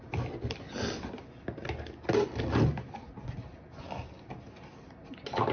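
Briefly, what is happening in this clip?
A cardboard box and its packaging being opened by hand: irregular rustling and scraping with a few sharp knocks.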